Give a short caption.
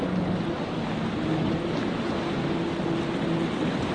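Evinrude outboard motor running on a small boat in rough water, its engine note repeatedly rising and falling, over a steady noise of wind and waves.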